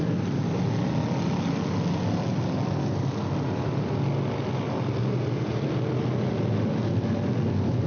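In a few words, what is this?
race cars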